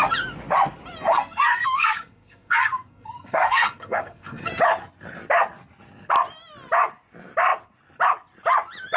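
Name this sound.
dog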